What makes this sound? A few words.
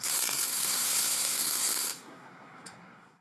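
welding arc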